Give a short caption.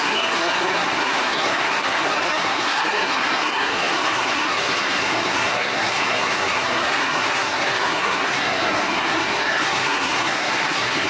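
Double-stack intermodal freight train's well cars rolling past, a steady rumble of steel wheels on rail with sharp clicks from the rail joints and a faint high squeal now and then.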